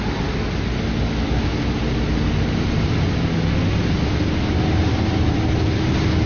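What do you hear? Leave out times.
Inside a city bus under way: a steady rumble of engine and road noise, with a whine that slowly rises and falls in pitch as the bus speeds up and slows.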